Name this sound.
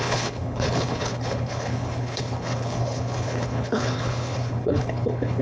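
paper napkin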